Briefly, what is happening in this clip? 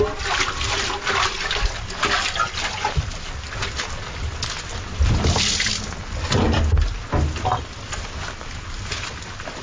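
Water splashing and trickling.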